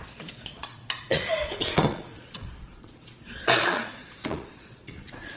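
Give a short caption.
Metal spoons and forks clinking and scraping against ceramic noodle bowls in a run of sharp clicks.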